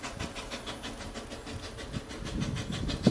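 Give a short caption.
Steam locomotive working past with its train: a rapid, even beat of exhaust and wheels that grows louder as it nears.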